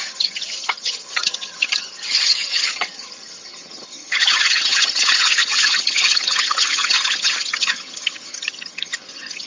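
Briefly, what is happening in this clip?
Water splashing and dripping in a metal bowl as cut pieces of fish are rubbed and rinsed by hand.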